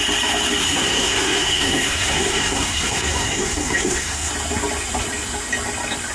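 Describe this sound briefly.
Toilet cistern refilling after a flush, water hissing and trickling in through its float valve.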